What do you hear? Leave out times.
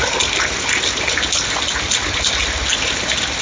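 Steady rain: a continuous hiss with many sharp, close drop hits scattered through it.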